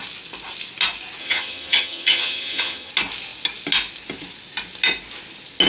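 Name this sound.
spoon and pan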